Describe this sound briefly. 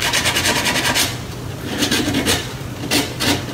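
Hand sanding of a cured Kwik Wood epoxy patch on a wooden drawer corner with a sanding block, smoothing it flush with the drawer. Soft, dry rubbing comes in several bouts of strokes broken by short pauses.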